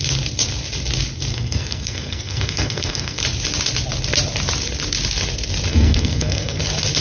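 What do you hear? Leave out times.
Dry grass and leaves crackling and rustling as a smouldering pile of yard debris burns and is stirred with a stick and walked through: a dense, uneven run of small sharp crackles.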